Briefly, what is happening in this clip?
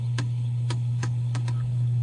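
A steady low hum runs under a string of sharp little clicks from fidgeting hands.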